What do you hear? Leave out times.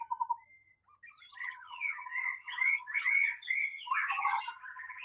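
White-rumped shama singing: phrase after phrase of clear whistled notes mixed with quick trills and a buzzy passage, with short pauses between phrases. A faint, steady, high pulsing trill runs underneath.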